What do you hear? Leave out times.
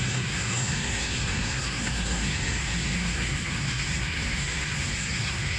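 LPG gas torch flame burning steadily with a constant hissing rush while aluminium is being welded with a filler rod.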